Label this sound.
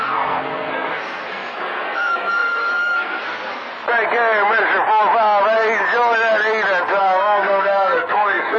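CB radio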